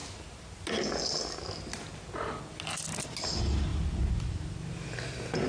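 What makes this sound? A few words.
play tunnel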